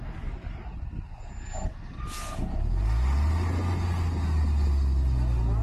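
Overloaded eight-wheel dump truck's diesel engine: a short air-brake hiss a little after two seconds in, then the engine revs up and holds a deep, steady drone under heavy load.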